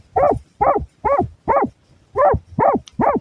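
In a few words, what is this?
dog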